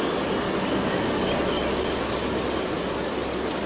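Tram passing close by on street rails: a steady rumble of wheels on track with a low hum underneath.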